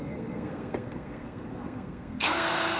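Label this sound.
cordless drill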